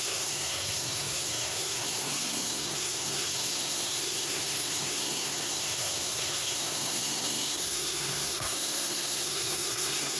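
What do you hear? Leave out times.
Pork liver slices and onions frying in hot oil in a pan, a steady sizzling hiss.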